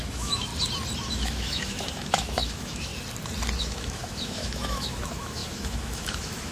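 Birds chirping in short scattered calls over a steady low rumble, with one sharp click about two seconds in.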